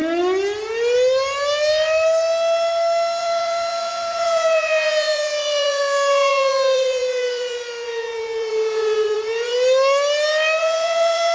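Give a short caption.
Federal Signal RSH-10 Thunderbeam rotating electromechanical siren sounding an attack signal. It winds up from standstill to a steady high wail.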